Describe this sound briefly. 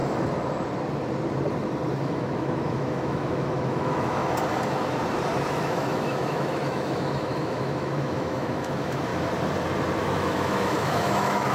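Steady road and engine noise of a moving car, heard from inside the cabin, with a faint steady whine.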